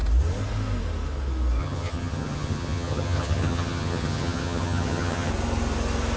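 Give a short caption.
Mercedes W124's M103 straight-six idling, with its electric auxiliary cooling fan running at high speed; a steady low rumble and whoosh.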